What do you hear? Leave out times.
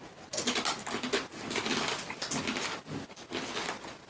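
Plastic chip bag of Takis crinkling as it is handled, in scattered short crackles.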